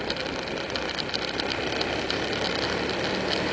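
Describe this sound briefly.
Buell 1125R's V-twin engine running under way, with heavy wind and road noise on a bike-mounted camera.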